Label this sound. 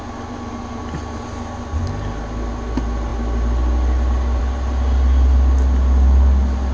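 rumble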